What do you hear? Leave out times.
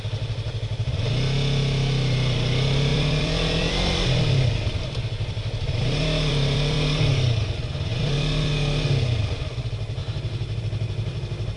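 Sport motorcycle engine running at low speed. Its revs rise and fall several times as the throttle is opened and closed while the bike crawls along.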